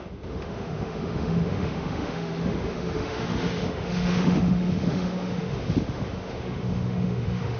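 Jet ski engine running out on the water with a steady drone, louder about halfway through, with wind on the microphone.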